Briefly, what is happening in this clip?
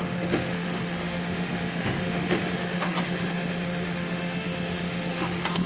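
JCB backhoe loader's diesel engine running steadily while the machine works soil, with scattered short knocks and clanks.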